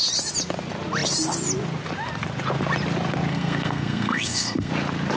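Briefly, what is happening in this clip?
Baby macaque screaming in distress.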